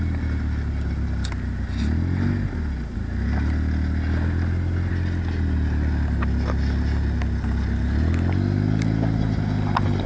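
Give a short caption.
Side-by-side UTV engine running, its revs swelling up and down several times as it climbs a steep, rocky trail.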